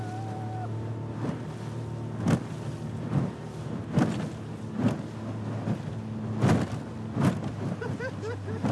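Outboard motor running hard with a steady hum, while the aluminium jon boat's hull slaps on the chop a little more than once a second.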